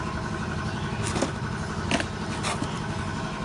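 Steady low mechanical hum, with a few short sharp knocks and taps as the cardboard shock-absorber boxes are handled.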